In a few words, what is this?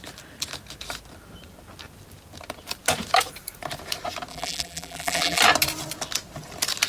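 paper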